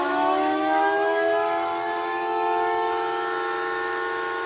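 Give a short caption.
Mini 3D-printed Federal Signal Thunderbolt 1003 siren winding up: a chord of several tones rises together and levels off into a steady wail. This is a test with the solenoid housing fitted but no solenoids installed yet, captioned a terrible failed test.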